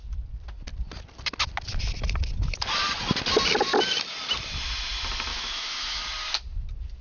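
DeWalt cordless drill spinning a dryer-vent cleaning brush on its rod inside the vent duct, to clear out lint. The motor runs in spells with rattling and knocking from the rod, then stops abruptly about six seconds in.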